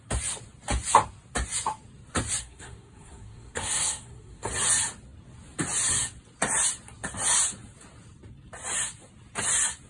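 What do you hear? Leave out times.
Turned wooden spinning top spinning on the cardboard floor of a box.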